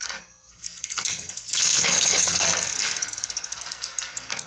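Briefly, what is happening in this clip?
Cashew nut cutting machine at work.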